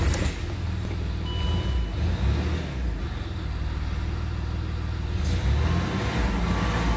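Land Rover Discovery 3's 2.7-litre 276DT V6 turbodiesel, just started and idling steadily, heard from inside the cabin.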